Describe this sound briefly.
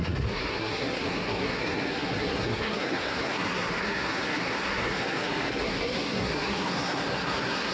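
Rushing mountain creek tumbling over boulders, a steady hiss of fast white water running high and strong.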